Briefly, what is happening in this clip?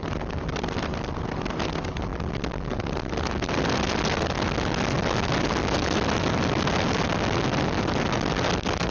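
Flex-wing microlight trike in cruise flight.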